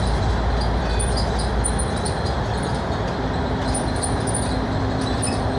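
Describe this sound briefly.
Cabin noise of a Scania K310UD double-decker bus cruising through a road tunnel: the steady drone of its five-cylinder diesel with loud tyre and road noise, and faint high ticking rattles from fittings.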